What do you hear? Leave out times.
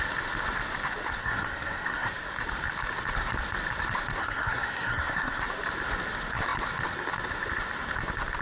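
Skis scraping and chattering over hard-packed snow during a fast downhill run, with irregular low rumbling from wind buffeting the camera's microphone.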